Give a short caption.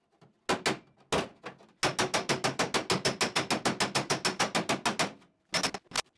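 Hammer striking the sheet-steel body panel of a 1956 Willys CJ5 Jeep to work a heat-shrink spot and straighten the panel. First a few separate ringing blows.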